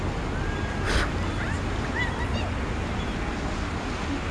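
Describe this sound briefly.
Steady wash of small surf with wind on the microphone.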